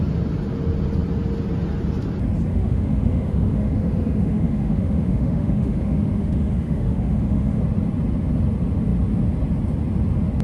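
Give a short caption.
Airliner cabin noise in flight: a steady low roar of engines and airflow with a faint steady hum.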